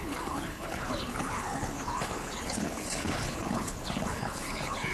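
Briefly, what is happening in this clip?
Pony cantering on a sand arena, its dull hoofbeats sounding with sharp knocks now and then.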